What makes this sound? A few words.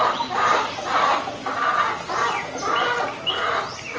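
bird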